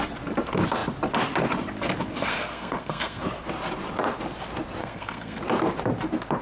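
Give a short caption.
Plastic fender flare on a Toyota RAV4 being pressed back onto the body, its retaining clips snapping into place.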